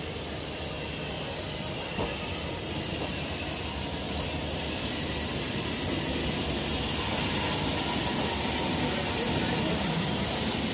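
Steam locomotive Merlin, GNR(I) Class V compound 4-4-0 No. 85, hissing steam with a low rumble beneath, the hiss growing steadily louder as the engine comes alongside. There is a single light knock about two seconds in.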